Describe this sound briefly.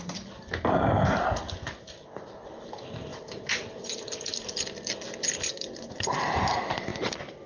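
Small metal objects jingling and clicking, amid knocks from handling.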